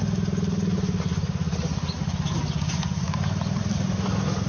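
A small engine running steadily, a low even hum with a fast pulse.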